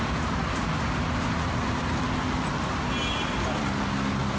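City street traffic noise: a steady low engine hum from vehicles, with a brief faint high tone about three seconds in.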